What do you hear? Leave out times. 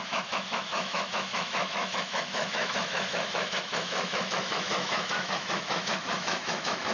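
GWR Castle class four-cylinder steam locomotive working hard as it pulls away with a passenger train, its exhaust beats coming fast and even and growing steadily louder as it approaches and passes.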